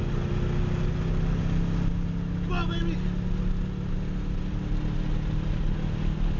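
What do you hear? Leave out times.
V8 car engine under hard acceleration, heard from inside the cabin.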